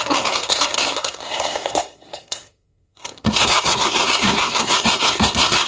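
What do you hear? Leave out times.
Copper-jacketed Sierra rifle bullets poured from a plastic cup through a narrow plastic funnel into a plastic powder container, a dense clattering rattle of metal on plastic.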